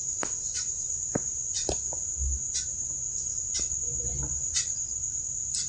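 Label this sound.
room tone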